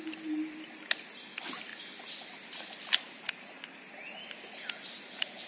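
Tropical forest river ambience: a steady high insect whine, birds calling with short sliding notes, and several sharp clicks, the loudest about two and a half seconds in.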